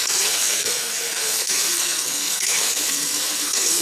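Yardlong beans, potato and pointed gourd sizzling steadily in hot oil in a wok while a metal spatula stirs and tosses them, knocking sharply against the pan a few times.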